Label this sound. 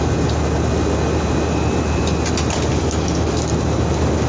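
ambient hum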